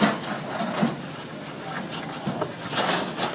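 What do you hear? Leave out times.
Gloved hands rubbing and pressing a strip of foam gutter filter down into a metal gutter on a corrugated iron roof, giving irregular scuffs, scrapes and light knocks.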